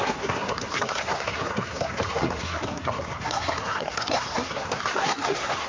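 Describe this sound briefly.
Gentle lake waves lapping and splashing against shoreline rocks.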